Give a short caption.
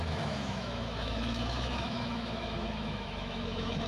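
Caterpillar D6R XL bulldozer's diesel engine working under load as it pushes soil with its blade.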